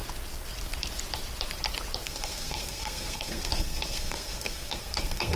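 Paint being stirred in a small mixing cup: light, irregular clicks and taps, a few a second, as the stirrer knocks against the cup, over a low steady hum.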